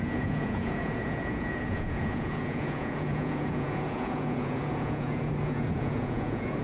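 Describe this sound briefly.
Express train's coaches running past close by at speed: a steady rush of wheels on rails with a low hum underneath.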